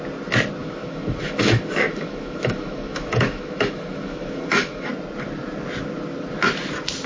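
Scattered sharp clicks and light taps, about a dozen at irregular intervals, from a hand tool and the wiring of a coffee grinder's motor being handled.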